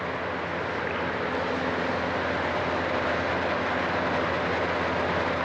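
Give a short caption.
A steady rushing noise, with no clear pitch or rhythm, that grows steadily louder throughout.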